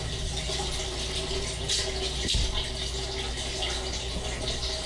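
Steady room hiss with a faint constant hum, and two brief soft noises about one and a half seconds in and just under two and a half seconds in.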